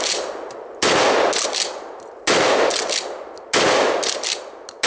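Pump-action shotgun fired in quick succession, one shot about every second and a quarter, each with a fading echo. Short metallic clacks follow each shot as the pump is worked.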